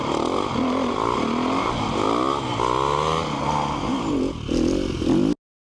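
Dirt bike engines revving hard, their pitch rising and falling with throttle and gear changes as two bikes ride together. The sound cuts off abruptly to complete silence about two-thirds of the way through.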